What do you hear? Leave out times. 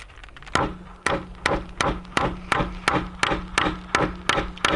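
Hammer driving nails into a wooden frame board: two strikes, a pause.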